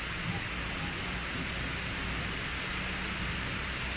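Steady hiss of rain, with a faint low hum beneath it.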